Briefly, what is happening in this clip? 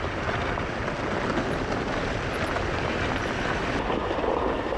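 Wind buffeting an exterior-mounted camera microphone over the road noise of a pickup truck driving a rough dirt trail, with a few sharp knocks from bumps.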